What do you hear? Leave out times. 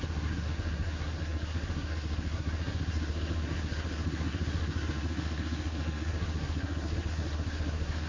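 2002 GMC Sierra 3500's 6.0-litre Vortec gasoline V8 idling steadily.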